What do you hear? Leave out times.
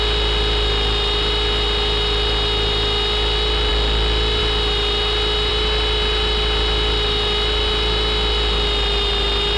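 RC helicopter's motor and rotors heard from a camera mounted on the helicopter itself: a loud, steady whine that wavers only slightly in pitch as it flies.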